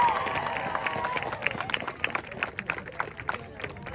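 A small crowd cheering, the voices fading out in the first half-second, followed by scattered hand clapping that thins out near the end.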